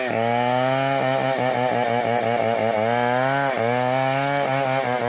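Two-stroke chainsaw making a felling cut into the base of a standing jati belanda (Dutch teak) trunk at high revs, its engine pitch sagging and recovering again and again as the chain bites into the wood. Near the end the engine drops off toward idle.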